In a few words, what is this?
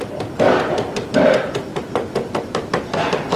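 ink pad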